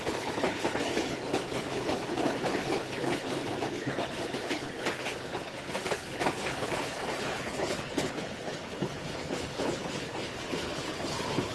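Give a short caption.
Pakistan Railways passenger train running at speed, heard from an open coach door: steady wheel-on-rail clatter over the joints.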